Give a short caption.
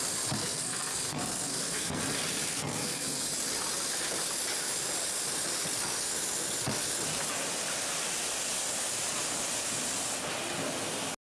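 Loud steady hissing at a forging hammer's die.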